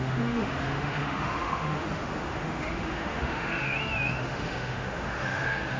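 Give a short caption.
Outdoor ambience of small birds chirping over a steady low hum.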